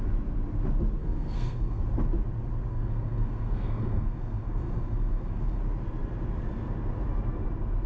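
C8 Corvette's V8 engine droning steadily with tyre and road noise while cruising at a constant speed.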